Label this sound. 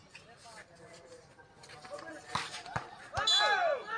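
whistle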